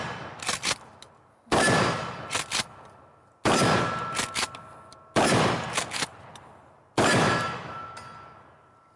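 Remington Tac-14 12-gauge pump shotgun fired five times, about two seconds apart, with 3-inch 00 buckshot. After each shot comes a quick double clack as the pump is worked to chamber the next shell, and a steel target plate rings after the hits.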